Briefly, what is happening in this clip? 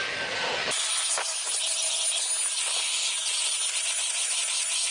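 Dyson Gen5detect cordless stick vacuum running on boost mode, a steady motor whine with the rush of suction, sucking up dirt from car carpet.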